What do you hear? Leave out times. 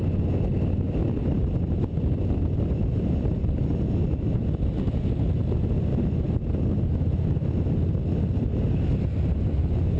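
Harley-Davidson V-twin motorcycle engine running steadily at cruising speed, heard loud and close from a camera mounted on the bike itself.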